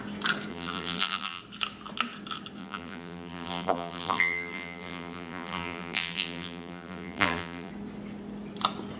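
Snow crab leg shells being cracked and snapped apart by hand and teeth: irregular sharp cracks and clicks, with a steady low hum underneath.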